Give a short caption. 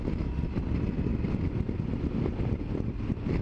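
Yamaha Super Ténéré 1200 parallel-twin motorcycle at a steady cruise, engine running evenly under a constant rush of wind and road noise.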